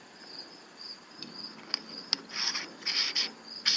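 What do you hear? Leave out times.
Metal parts of a telescope finder being handled and screwed together by hand.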